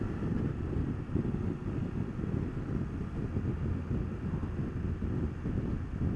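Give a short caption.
BMW F850GS Adventure's parallel-twin engine running as the bike pulls away and accelerates.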